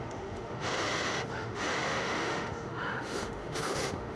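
A person's long breathy exhales of satisfaction after a spoonful of hot ramen broth, a drawn-out 'kheuuu'. Near the end come short bursts of slurping noodles.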